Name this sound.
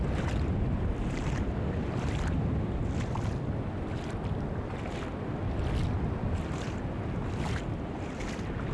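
ocean waves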